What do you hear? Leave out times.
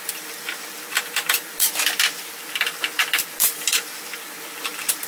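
Irregular small clicks and taps of a screwdriver and hands working at the plastic back cover of a Hisense 58A7100F LED TV while its screws are being taken out.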